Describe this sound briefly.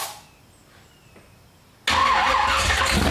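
A short hiss of aerosol starting fluid sprayed into the carburettor.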